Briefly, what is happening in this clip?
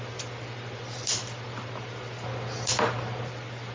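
Craft pieces and tools being handled on a tabletop: scattered sharp taps and clicks, about eight in all, as things are picked up and set down. A faint steady low hum runs underneath.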